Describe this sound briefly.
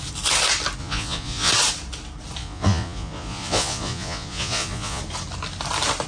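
Cardboard boxes and packaging rustling and crinkling in irregular bursts as items are pulled out and handled, with a few sharper crackles.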